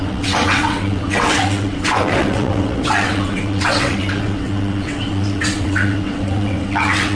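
Water splashing lightly in a plastic baby bathtub as small hands paddle in it: a string of short, soft splashes, about eight, spaced unevenly.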